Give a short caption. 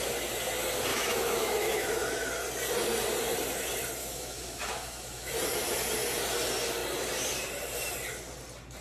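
Two RC drift cars, a Sakura D4 and an MST, sliding through drifts on a smooth concrete floor: a continual hissing scrub of hard drift tyres.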